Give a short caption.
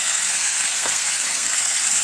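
Pieces of meat sizzling steadily as they fry in oil in a large steel pan over a wood fire, with a few faint clicks.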